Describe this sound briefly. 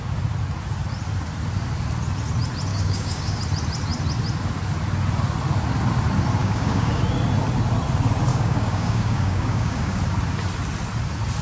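Outdoor ambience dominated by a steady low rumble.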